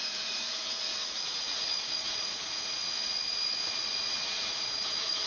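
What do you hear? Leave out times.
Miele S5210 canister vacuum cleaner running with its floor head moved over carpet, the motor's whine wavering slightly in pitch.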